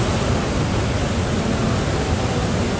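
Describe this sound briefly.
Steady roar of storm wind and heavy breaking surf in a cyclone-driven sea.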